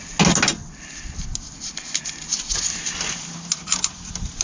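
Hand tools clicking and clinking on metal as an 8 mm bolt by the timing chain is undone, in scattered, irregular clicks with one louder clunk about half a second in.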